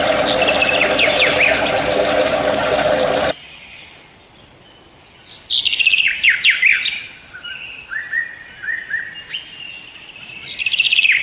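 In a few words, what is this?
birdsong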